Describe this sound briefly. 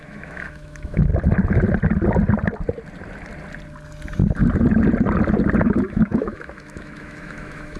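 Scuba diver breathing underwater through a regulator.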